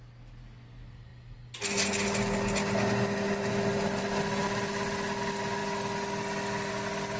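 Small benchtop milling machine's spindle motor switched on about one and a half seconds in, then running steadily with a high whine, spinning without cutting.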